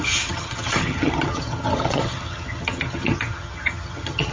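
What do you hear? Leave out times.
A marble played on a cardboard Corinth (bagatelle) board, knocking irregularly against the paper-straw pins and cardboard walls as it runs down the board, over and over. A steady low hum sits underneath.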